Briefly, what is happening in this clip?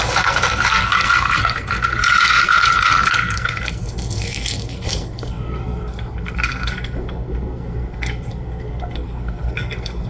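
Sweet'N Low packets being torn open and emptied into a glass of sun tea: paper rustling and tearing with scattered light clinks.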